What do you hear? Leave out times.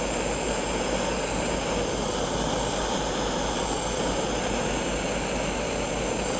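A steady rushing, jet-like noise.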